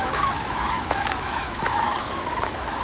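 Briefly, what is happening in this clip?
A flock of birds calling, with many short overlapping calls going on all the time over a steady low rumble.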